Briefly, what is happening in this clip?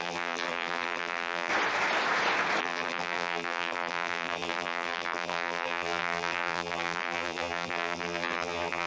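A theatre audience applauding: dense, steady clapping.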